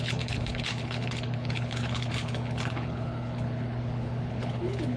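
Small plastic packaging crinkling and crackling in the hands as it is opened, for about three seconds, with one sharper crack about a second in. A steady low hum runs underneath.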